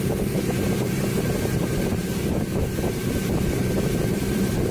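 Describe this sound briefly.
Speedboat engine running steadily under way, a constant drone heard from inside the covered passenger cabin, with wind rushing past.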